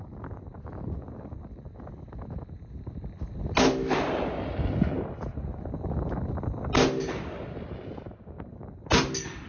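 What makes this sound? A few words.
rifle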